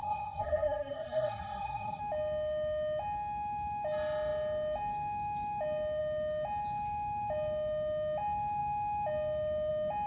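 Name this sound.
level crossing alarm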